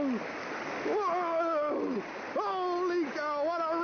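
A person yelling several long, high, wavering wordless cries over splashing and rushing white water as a canoe is paddled through rapids.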